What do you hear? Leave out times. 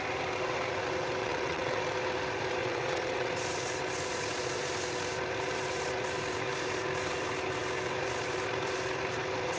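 Wood lathe running steadily with a turned bench leg spinning, the leg being sanded by hand: a steady motor tone under the rubbing of sandpaper on the spinning wood.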